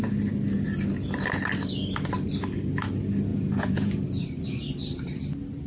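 A few light clicks and knocks as the recoil starter cover of a Shingu SP480D chainsaw is handled and fitted onto the saw's body, the loudest about a second in. The engine is not running.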